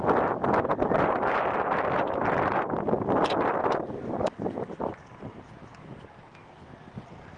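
Wind buffeting a handheld camera's microphone: loud for about the first four seconds, with a few knocks, then easing to a low, steady rush.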